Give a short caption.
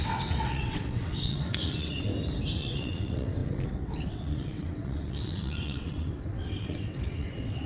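Birds calling: short high chirps throughout.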